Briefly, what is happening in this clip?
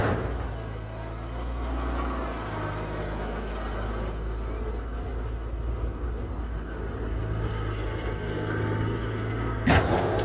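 Mahindra eMax compact tractor's diesel engine running steadily while its front-loader bucket rams a stripped Dodge Charger body shell.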